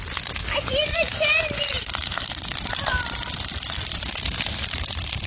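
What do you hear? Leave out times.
Bonfire of burning wooden pallets crackling with many quick sharp pops, while children's high voices call out a few times.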